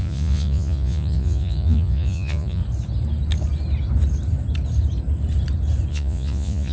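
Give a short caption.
Outdoor ambience.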